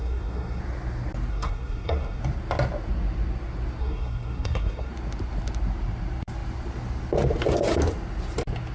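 Scattered light clicks and knocks of a plastic LED ceiling-lamp fixture and its ribbed diffuser cover being handled on a workbench, with a short cluster of clattering about seven and a half seconds in, over a low steady hum.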